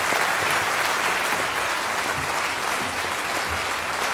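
Audience applauding in a large hall, a steady dense clapping that slowly fades near the end.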